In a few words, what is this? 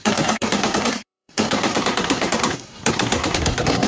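machine gun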